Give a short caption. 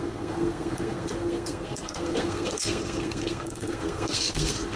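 Light clicks and rustles of fingers handling a small plastic microswitch, its wires and a nylon zip tie.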